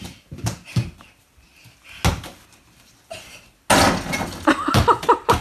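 A small ball thumping on a wooden floor a few times, then a loud crash about three and a half seconds in as it hits an over-the-door mini basketball hoop, rattling the backboard and the closet doors it hangs on. A few quick bounces and a short voice follow near the end.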